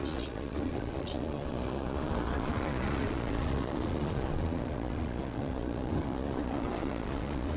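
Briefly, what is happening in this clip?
Freight train cars (covered hoppers, tank cars and autoracks) rolling past: a steady rumble and clatter of steel wheels on the rails.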